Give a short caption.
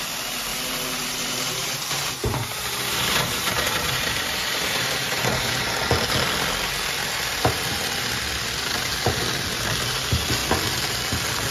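Saker 20V cordless mini chainsaw running and cutting through wooden boards, a steady electric motor and chain sound.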